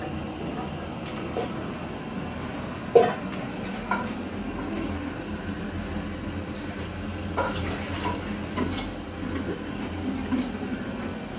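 Clinks of a small metal pot on the floor and water poured into it from a plastic jug, with a few sharp knocks, the loudest about two and a half seconds in.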